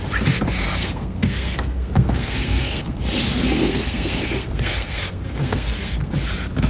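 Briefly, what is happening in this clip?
Hands smoothing a sheet of cardstock flat, palms sliding and rubbing over the paper in a run of faint, irregular swishes.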